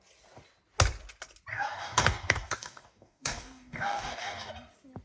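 Domestic fowl calling twice, each a rough call about a second long, with a few sharp knocks around the calls.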